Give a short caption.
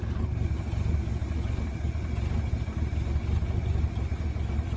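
1969 Ford C700's 330 cubic-inch V8 idling steadily. It is running only on the fuel left in the carburettor floats, with little or no fuel yet coming from the fuel pump into the filter.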